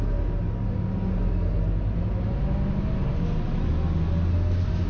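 Scania K230UB city bus's 9.3-litre DC9 diesel and ZF Ecomat 6HP504C automatic gearbox under way, heard from inside the cabin: a steady low engine drone with a whine that rises in pitch as the bus accelerates.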